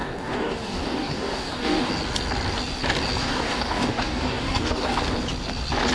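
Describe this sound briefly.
Mountain bike ridden fast down a dirt forest trail, heard from a camera on the rider or bike: a dense rumble of tyres on dirt and rushing air, with the bike rattling and knocking over bumps.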